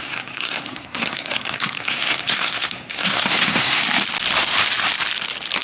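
Clear plastic packaging bag crinkling and rustling as it is handled and cut open with scissors, in a run of short crackles with a brief pause about halfway through.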